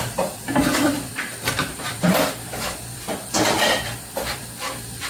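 Short knocks and scrapes, about five, as cassava fritters are set down and shifted by hand in a frying pan of hot oil on a gas stove, over a low steady hum.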